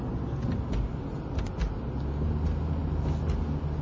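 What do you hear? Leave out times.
A car driving, heard from inside the cabin: steady engine hum and road noise, with a few short clicks.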